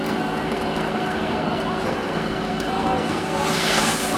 Soundscapes > Urban
Chair lift at base of Mount Sima
The lift station at the base of the Mount Sima Ski hill in Whitehorse, Yukon. Contains voices, swishing of skis on snow, the high-speed quad at variable speeds. Recorded on a Zoom H2n in 150-degree stereo mode.
field-recording, high-speed-quad, motor, whitehorse, yukon